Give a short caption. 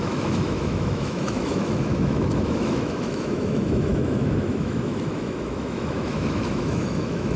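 Steady wind buffeting the microphone over the wash of ocean surf against a rock ledge, a low, even rushing noise.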